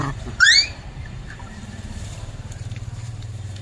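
A puppy gives one short, high-pitched yelp, just after a brief lower sound from the dogs, as the mother dog turns on it while it nurses.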